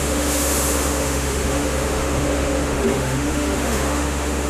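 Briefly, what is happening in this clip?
Komatsu PC30-3 mini excavator's three-cylinder diesel engine running steadily as the boom and arm are worked hydraulically.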